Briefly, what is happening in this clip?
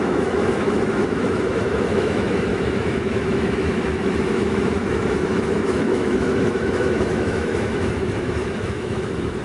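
An intermodal freight train of wagons loaded with semi-trailers rolling past with steady wheel-on-rail noise.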